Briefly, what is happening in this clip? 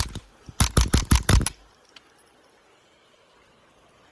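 Suppressed Ruger 10/22 short-barreled rifle firing .22 LR semi-automatically: about twenty shots in uneven strings, the last a quick run of about seven shots.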